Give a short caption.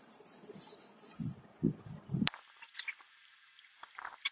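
Plastic packaging rustling and crinkling in the hands, with soft handling bumps, as a pair of socks is taken out of its wrapper.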